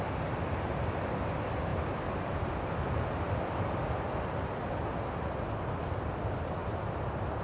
Viskenai, Lithuania, wind in abandoned cemetery
old abandoned cemetery. nothing left, just fallen wooden cross and walls buit of stones. very strong wind
Utenos apskritis, Lietuva, April 2020